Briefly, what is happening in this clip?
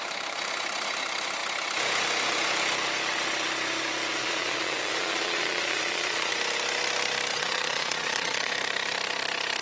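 Volvo BL61 backhoe loader's diesel engine idling steadily.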